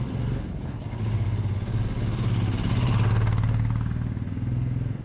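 A motor vehicle engine running close by, swelling to its loudest about two and a half to three and a half seconds in and then easing off.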